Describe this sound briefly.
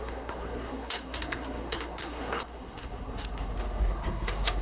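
Silicone pastry brush dabbing melted garlic butter and tapping against a plastic tub and the foil-lined baking tray: a scatter of light clicks and taps.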